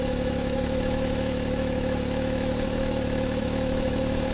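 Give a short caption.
Can-Am X3 MAX's turbocharged three-cylinder engine idling steadily through its EVO Shocker electric cutout exhaust with the cutout closed, giving the stock sound.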